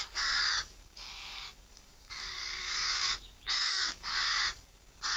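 Hooded crows calling: a run of about six harsh, rasping caws, the third one long and drawn out and the loudest one about four seconds in.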